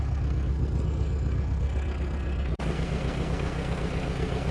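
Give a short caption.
Case VAC tractor's four-cylinder engine idling steadily.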